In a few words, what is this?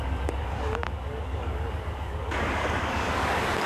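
passenger train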